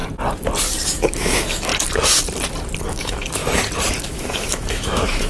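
People chewing and slurping saucy noodles close to a microphone: scattered small wet mouth clicks and smacks, with a brief louder slurp about two seconds in.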